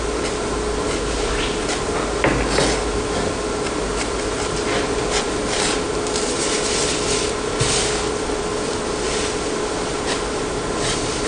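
Graphite pencil drawing lightly on watercolour paper: soft, intermittent scratching strokes of a faint preparatory sketch. A steady faint hum runs underneath.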